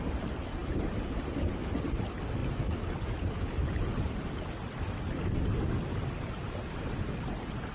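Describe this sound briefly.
Rainstorm.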